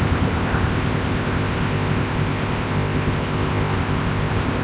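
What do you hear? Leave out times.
Steady rumble of city road traffic.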